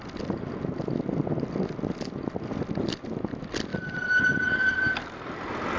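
Wind buffeting and road rumble on a bicycle-mounted camera in moving traffic, full of small knocks and rattles. About two-thirds in, a steady high-pitched squeal lasts just over a second.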